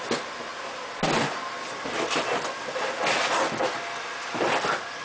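Irregular knocks and clatter from installers handling boards and parts at an air conditioner's outdoor unit, heard through a window pane, with one sharp knock standing out about one and a half seconds in.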